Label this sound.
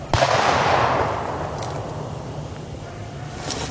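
gunshot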